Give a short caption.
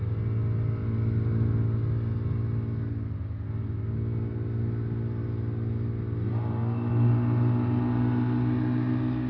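Speedboat outboard motors speeding up as the boat gets underway.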